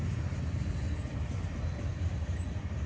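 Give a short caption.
Norfolk Southern freight train rolling past.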